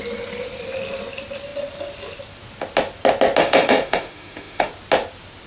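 Carrot juice pouring from a plastic jug into a glass bottle, the filling tone rising in pitch as the bottle fills. Then a quick run of drips and small knocks against the bottle as the last of the juice is shaken out.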